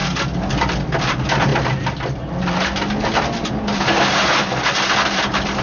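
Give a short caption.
Peugeot 205 rally car's 1.9-litre four-cylinder engine at stage pace, heard from inside the cabin, with the revs rising and falling a few times over loud, constant road and tyre noise.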